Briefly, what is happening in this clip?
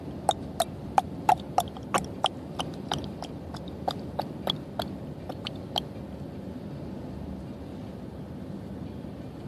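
A quick, irregular patter of about twenty sharp ticks, like small hard bits striking the car's glass and body, over the steady road noise of a car at highway speed.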